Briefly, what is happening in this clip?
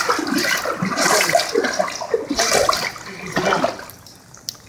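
Floodwater splashing and sloshing as feet wade through it, in irregular surges.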